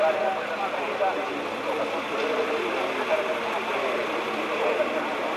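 GT race car engines running out of sight, a steady wavering drone, with voices mixed in.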